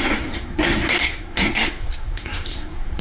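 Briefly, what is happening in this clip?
Plastic Lego pieces being handled and pressed onto a model: a string of small, irregular clicks and snaps.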